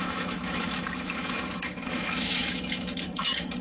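Frozen baby lima beans rattling as they are poured into a measuring cup, in two short bursts in the second half, with a sharp click just before the middle.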